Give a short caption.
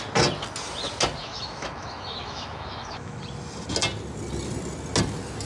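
Heavy steel fallout-shelter hatch door rolling on its rollers along the rails, a rumbling run broken by about six sharp knocks.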